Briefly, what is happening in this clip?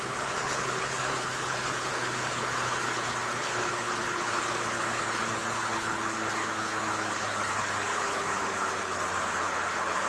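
Opel Kadett GSI's 2.0-litre 8-valve four-cylinder engine, with a tuned exhaust, heard from inside the cabin while cruising, over steady tyre and road noise. The revs hold steady.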